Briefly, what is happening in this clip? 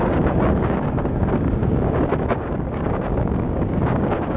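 Wind buffeting the microphone of a scooter held at about 90 km/h, with the Yamaha Mio Sporty's 115 cc single-cylinder engine running flat out under it.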